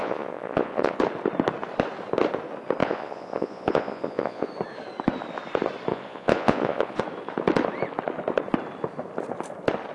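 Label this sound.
fireworks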